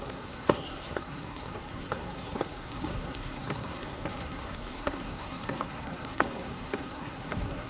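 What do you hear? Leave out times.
Sfenj dough fritter deep-frying in hot oil in a frying pan.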